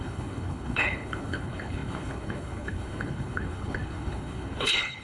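Sparkling prosecco poured from its bottle into a wine glass, with a run of small regular ticks as it pours and fizzes. A light clink about half a second in and a sharp glass clink about four and a half seconds in.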